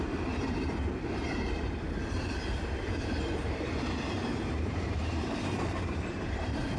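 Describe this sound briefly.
Intermodal freight train's container cars passing close at high speed, with a steady loud rumble and clatter of steel wheels on the rails.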